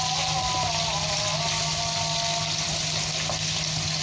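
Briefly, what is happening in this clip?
Sliced shallots, garlic and ginger sizzling steadily in hot oil in a wok as they are stirred with a wooden spatula.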